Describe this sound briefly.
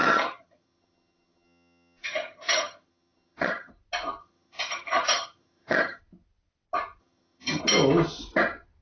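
A long-handled socket wrench turning the nut on a sleeve puller's threaded rod to draw a worn cylinder sleeve out of a Ford 8N tractor engine block. It makes a run of short metal clinks and clacks.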